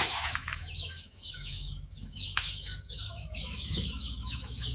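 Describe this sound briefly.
Small birds twittering, a dense run of quick, high chirps that goes on without a break.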